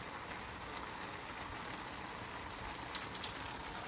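Steady sizzling hiss of food cooking in pots on the stovetop, with two light clicks a little after three seconds in.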